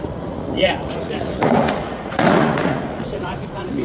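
Two sharp, hard knocks on concrete about three quarters of a second apart, the second louder and ringing briefly, with men's voices around them.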